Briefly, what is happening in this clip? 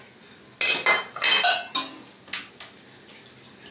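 Scattered clinks and knocks of a metal utensil against a small stainless steel pot, a few at a time with short quiet gaps between them.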